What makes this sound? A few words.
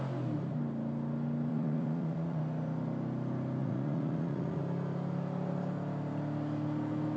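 truck engine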